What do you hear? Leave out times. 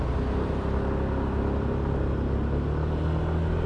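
Motorcycle engine running on the move, its pitch dropping and climbing as it slows, speeds up and changes gear, over a steady rushing noise.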